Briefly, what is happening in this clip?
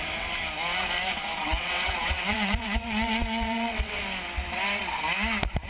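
KZ125 shifter kart's 125cc two-stroke single-cylinder engine at racing speed, its pitch climbing and dropping again and again as it accelerates and slows through the corners, over a steady rushing hiss from the onboard microphone.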